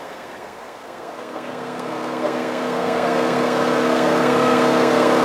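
An engine running at a steady pitch, growing louder from about a second in and then holding.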